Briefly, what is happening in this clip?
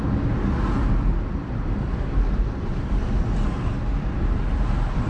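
Car driving on a city road, heard from inside the cabin: a steady low rumble of engine and tyre noise with passing traffic.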